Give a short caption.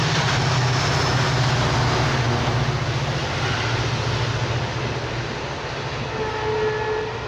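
WDP-4D diesel locomotive running through at speed.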